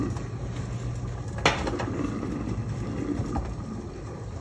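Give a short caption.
Rice and chicken broth bubbling at a boil in a steel pot, a steady watery hiss as the grains cook down and soak up the water before being steamed on dum.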